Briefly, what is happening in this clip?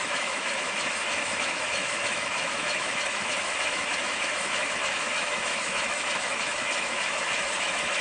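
5-inch gauge live steam BR Standard Class 4 tank locomotive running on a rolling road: a fast, even clatter of the wheels on the rollers and the valve gear, with steam hiss.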